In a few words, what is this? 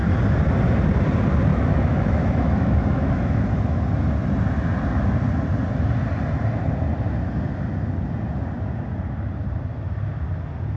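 jet airliner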